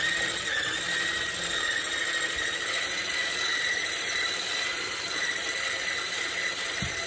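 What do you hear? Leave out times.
Electric hand mixer with a whisk attachment beating cake batter in a stainless steel bowl.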